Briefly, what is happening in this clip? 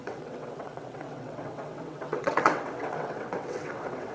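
A small ball rolling and rattling around the plastic track of a circular cat toy as a cat bats at it.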